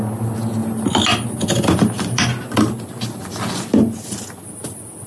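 Light wooden knocks and clicks as a wooden magazine is handled and pushed into the magazine well of a wooden toy rifle: a handful of sharp taps, the sharpest about a second in and another about four seconds in, as it seats.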